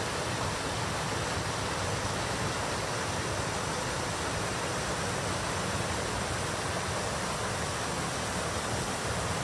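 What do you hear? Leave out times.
Mountain brook rushing over rocks in small cascades: a steady rush of water.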